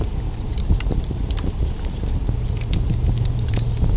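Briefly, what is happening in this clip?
Campfire crackling and popping in irregular sharp snaps over a steady low rumble.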